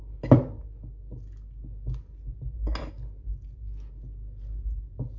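Metal fork mashing soft vegan butter and tomato paste in a white bowl, the fork clinking sharply against the bowl a few times, loudest about half a second in and again around three seconds in.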